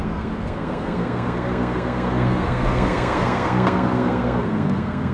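City street traffic: a motor vehicle's engine hums steadily, and a swell of passing road noise rises and fades, peaking about three and a half seconds in.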